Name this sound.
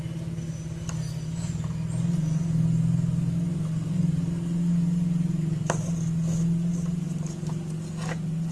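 engine hum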